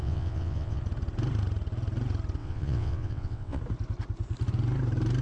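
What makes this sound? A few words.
motorcycle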